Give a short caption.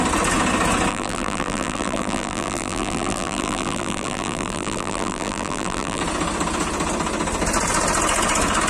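Diesel tractor engine running steadily.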